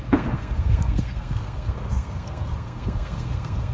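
Hoofbeats of a horse cantering on a sand arena, faint, over a steady low rumble, with a brief voice call about half a second in.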